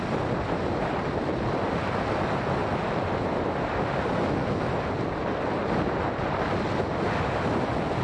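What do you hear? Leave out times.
Loud, steady rush of air over the microphone of a camera mounted on a Phoenix 1600 RC glider in flight. No motor note is heard.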